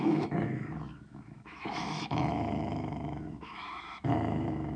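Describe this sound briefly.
Sealyham terrier growling over a bone.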